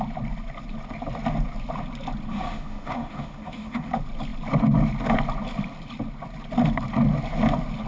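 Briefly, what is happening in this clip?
Six-person outrigger canoe under paddle: water rushing and slapping against the hull.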